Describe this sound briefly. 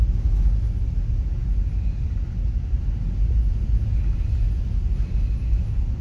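Steady low rumble of a ferry's engines and propellers as it approaches its berth to dock.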